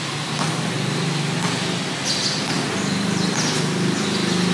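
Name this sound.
vehicle engine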